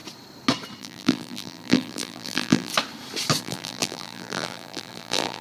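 Basketball dribbled on pavement: sharp bounces, the first few about every half second, then quicker and less even.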